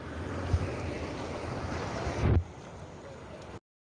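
Heavy rain pouring onto a flooded street: a loud steady hiss, with wind buffeting the microphone. It drops away sharply about two and a half seconds in and breaks off to silence briefly near the end.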